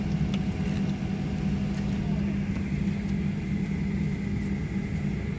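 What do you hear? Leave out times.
Boeing 737-900 cabin noise while taxiing: the CFM56 engines at idle give a steady low hum and rumble.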